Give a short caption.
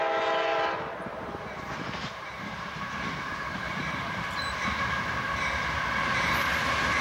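Locomotive air horn sounding three blasts.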